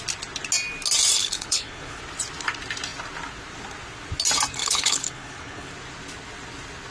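Dried dal and pieces of fresh coconut tipped into a stainless steel mixer-grinder jar, clattering against the steel and the blades in two bursts, about half a second in and again about four seconds in, with a few single clinks between.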